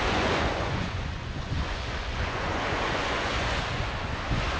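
Ocean surf: waves washing onto a beach in a steady hiss that swells and eases, with wind rumbling on the microphone.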